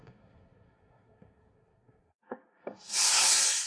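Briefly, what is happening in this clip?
Fireworks display.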